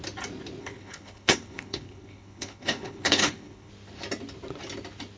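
Light metallic clicks and taps as the steel brake and switch linkage levers of a Garrard 202A turntable are fitted and moved on the steel deck plate. The clicks come irregularly, with a louder cluster around the middle.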